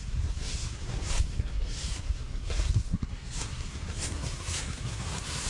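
Wind buffeting the microphone in a heavy, uneven rumble, with scattered rustles of dry grass being walked through and pushed aside.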